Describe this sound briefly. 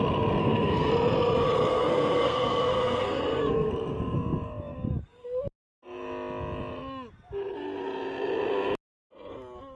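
Young camels groaning.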